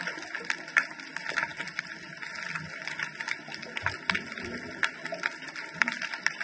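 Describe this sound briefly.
Underwater ambience heard through a GoPro's waterproof housing: a steady hiss peppered with frequent small clicks and crackles.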